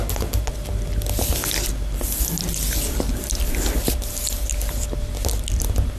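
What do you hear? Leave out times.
ASMR mouth sounds close to the microphone: a dense, irregular run of small wet clicks and smacks, over a steady low hum.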